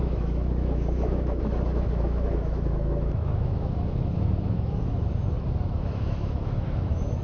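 An engine running steadily, a low rumble under a wash of noise; the deepest part of the rumble drops away about halfway through.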